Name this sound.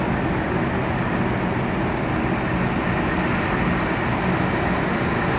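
engine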